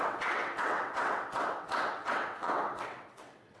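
Hand clapping in a steady rhythm, about three claps a second, given as praise after a well-answered drill. The claps stop shortly before the end.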